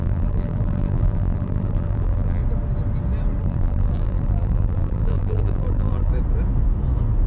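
Steady low rumble of tyre and engine noise heard inside a car cabin at highway speed, with a faint hum that fades about halfway.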